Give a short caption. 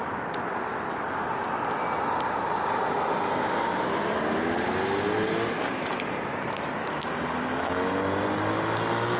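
Jawa motorcycle with a Velorex sidecar approaching and going past.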